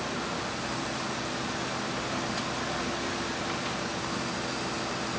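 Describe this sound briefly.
Diesel engine of a JCB 3DX backhoe loader running steadily at close range while the backhoe works, with a steady hum over the engine noise.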